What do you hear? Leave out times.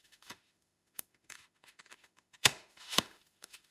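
A cardboard memory-module box being opened and its clear plastic blister tray slid out and handled.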